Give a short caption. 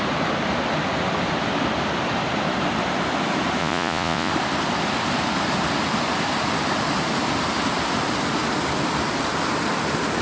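Rushing water of a small mountain creek spilling over rocky cascades: a steady, loud rush.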